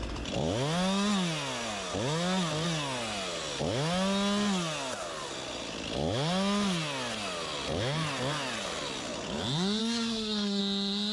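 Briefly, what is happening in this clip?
Two-stroke chainsaw revved in a run of short throttle blips, each rising and falling.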